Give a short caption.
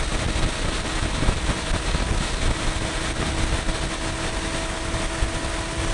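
Motorcycle engine running steadily at highway cruising speed, over heavy wind rumble on the microphone.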